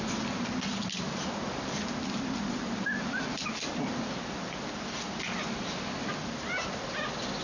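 Bolonka Zwetna puppies giving faint, short high squeaks a few times, mostly a little past the middle and again near the end, with several sharp clicks and a steady low hum underneath.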